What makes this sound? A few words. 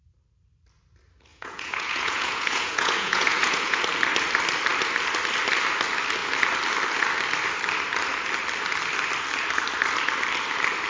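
audience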